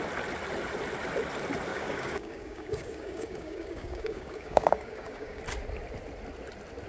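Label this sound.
creek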